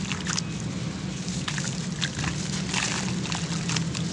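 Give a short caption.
Bare hands crumbling dry sand-cement chunks: many gritty crackles as the pieces break, with crumbs trickling and pattering into a bowl of water.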